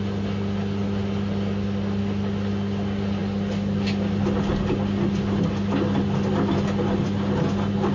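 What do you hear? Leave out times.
Samsung WW75TA046TE front-loading washing machine mid-wash: a steady low hum runs throughout.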